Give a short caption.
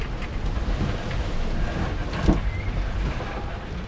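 Wind and rushing sea water around a sailing yacht under way in big waves, with wind buffeting the microphone.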